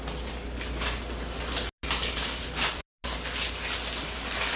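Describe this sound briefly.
Sticky paper crinkling and rustling as honey-coated banknotes and receipts are crushed and rubbed against the body by hand: a dense run of small crackles and clicks. The sound cuts out completely for a moment several times.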